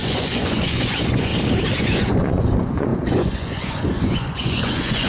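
Wind buffeting the microphone over a 1/8-scale brushless electric RC buggy (XTM Rail with a Turnigy 2000KV motor) driving across loose sand, its tyres throwing up sand.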